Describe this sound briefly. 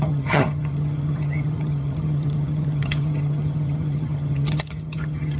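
Hands kneading and squeezing sticky glue-based glitter slime over a plastic bowl, making irregular wet squelches and clicks, with now and then a knock against the bowl. A steady low hum lies under it all.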